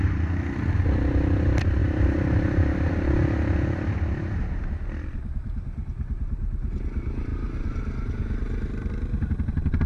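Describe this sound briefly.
Quad bike (ATV) engine running under varying throttle on a rough dirt trail, its note rising and falling, with rattling from the machine and brief swishing hisses now and then.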